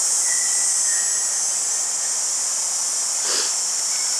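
A steady high-pitched drone of insects. There is a faint thin whistle in the first second or so and a brief soft noise about three and a half seconds in.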